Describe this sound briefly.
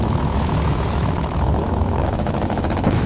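Drag racing cars' engines running loud and rough at the starting line.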